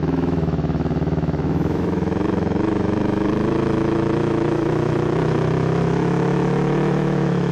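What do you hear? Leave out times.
Yamaha MT-25's 250 cc parallel-twin engine running steadily under way.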